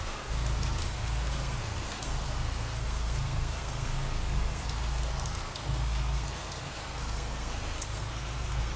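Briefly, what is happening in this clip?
Steady rain, an even patter with a low rumble underneath and a few faint drop ticks.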